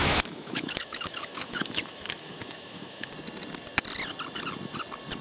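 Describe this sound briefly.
A 24-volt brushless cordless drill drilling through aluminium sheet in two short bursts, each with a high motor whine.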